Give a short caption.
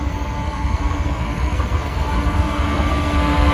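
Norfolk Southern mixed freight train led by GE AC44C6M diesel locomotives approaching slowly. Its steady engine drone and rumble grow louder as it nears.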